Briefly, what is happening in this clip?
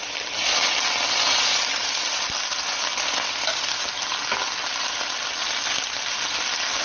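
Sliced bell peppers and onions sizzling in hot oil in a stainless steel pot: a steady frying hiss, with a few sharp clicks.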